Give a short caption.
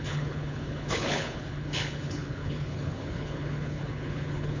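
A steady low machine hum.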